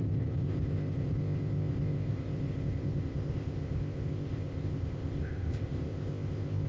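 A steady low mechanical hum that stays unchanged throughout, like a motor running.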